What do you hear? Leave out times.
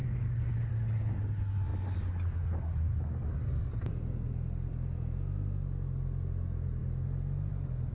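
Kawasaki Z1000's inline-four engine running under way.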